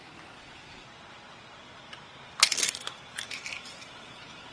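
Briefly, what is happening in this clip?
Car tyre rolling over and crushing small objects on asphalt: a string of separate cracks, snaps and crunches.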